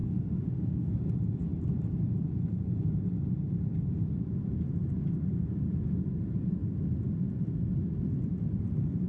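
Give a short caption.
Steady low rumble of a Boeing 777-200ER's engines and airflow heard inside the passenger cabin during the climb just after takeoff.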